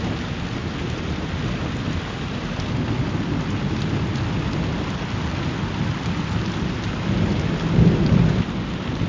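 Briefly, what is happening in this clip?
Thunder rumbling almost without a break.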